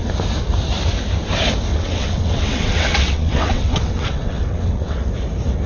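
Gore-Tex military bivy sack fabric rustling and crinkling in short bursts as it is pulled closed over a person lying inside, with a few faint clicks, over a steady low rumble.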